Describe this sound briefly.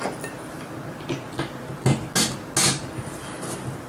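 A few short, light clicks and taps, spread out with quiet between them, from small steel bolts and 3D-printed plastic parts being handled and fitted together by hand.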